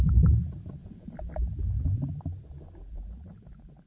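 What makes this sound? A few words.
rumble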